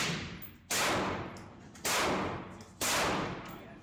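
Four single shots from a 5.56 AR-style rifle, fired about a second apart, each echoing off the walls of an indoor shooting range.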